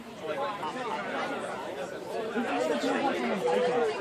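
Several people talking at once in the background, an overlapping chatter of voices with no single clear speaker.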